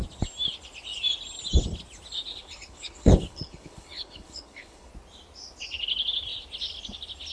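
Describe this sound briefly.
Songbirds singing: short warbling and chirping phrases in repeated bouts, with pauses between them. Occasional low thumps.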